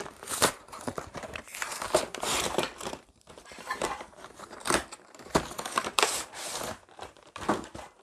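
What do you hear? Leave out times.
Cardboard Pokémon TCG collection box being torn open along its top by hand, with the crinkling and rustling of its packaging as the contents are pulled out. The tearing and rustling come in short, irregular bursts with small knocks among them.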